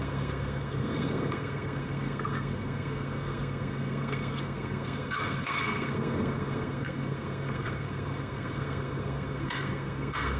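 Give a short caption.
Steady low hum of kitchen machinery, with a few sharp clacks of utensils or trays knocked against the counters.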